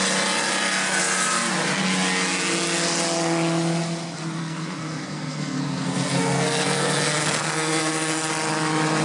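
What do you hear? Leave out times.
Historic Grand Prix racing cars running past one after another, their engines climbing in pitch as they accelerate and dropping back at each gear change.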